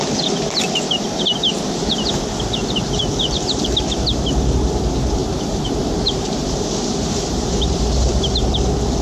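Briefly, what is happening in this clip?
Young Rhode Island Red chicks peeping: many short, high chirps, scattered and overlapping, over a low rumble that swells at times.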